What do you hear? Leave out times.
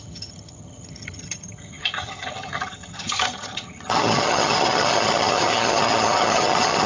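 Metal clanks and chain clinks as a safety chain is hooked onto a trailer tongue, with two stretches of steady hiss.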